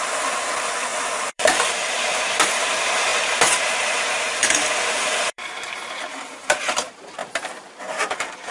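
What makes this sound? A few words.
boiling pot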